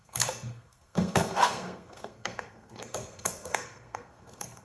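Handling noise from the AEA M50 air rifle: a couple of knocks about a third of a second and just over a second in, then a string of light clicks and taps.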